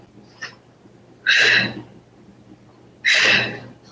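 A woman's sharp, hissy breaths out, one with each oblique crunch, about every second and a half to two seconds, with quiet between them.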